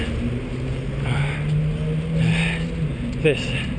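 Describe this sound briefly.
Steady road-traffic rumble.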